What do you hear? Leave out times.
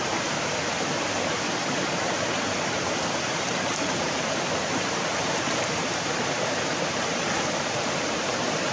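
Shallow rocky stream running: a steady rush of water.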